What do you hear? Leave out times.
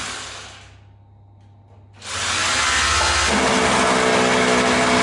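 Cordless drill drilling into a wall.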